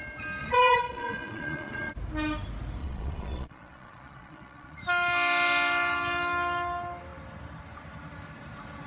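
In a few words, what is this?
train horn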